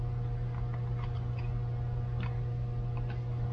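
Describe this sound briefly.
Small metallic clicks and ticks of a piston ring being handled in an engine cylinder bore for an end-gap check.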